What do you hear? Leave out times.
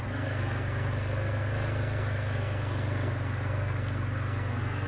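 Yamaha Grizzly ATV's single-cylinder engine running steadily.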